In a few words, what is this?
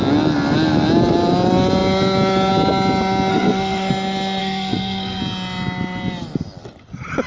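model airplane motor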